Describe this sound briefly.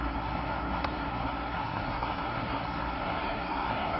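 Motor vehicles on a road. First a loud close pass with a steady engine hum, which ends in a sudden cut.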